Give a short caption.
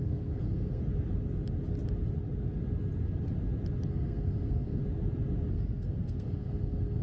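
Steady cabin noise inside an Airbus A320 in flight.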